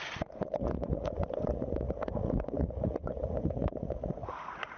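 Lake water churning and bubbling heard through a camera microphone held underwater: a muffled low rumble full of small clicks and knocks, starting about half a second in. Near the end the camera breaks the surface and the sound opens up again to splashing at the water line.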